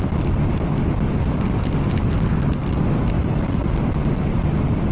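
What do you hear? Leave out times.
Car cruising at highway speed, heard from inside the cabin: a steady low drone of engine and tyre road noise.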